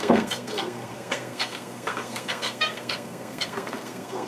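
Small plastic toy pieces clicking and knocking against each other and a plastic toy shopping cart as they are handled, a string of light, irregular taps.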